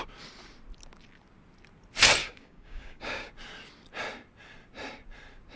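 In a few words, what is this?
breathing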